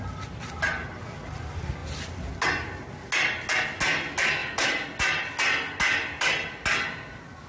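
A hammer striking steel framing, about a dozen quick blows at roughly three a second, each with a short metallic ring, after a couple of lighter knocks.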